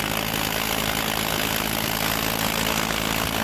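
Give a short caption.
Diesel tractor engine running at a steady speed while pulling a heavily loaded trolley along the road, mixed with tyre and road noise.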